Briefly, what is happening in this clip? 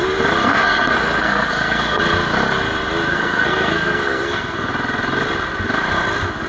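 Dirt bike engine heard from on board, revving up and down as the bike rides a rough trail, with knocks and clatter from the bike over bumps.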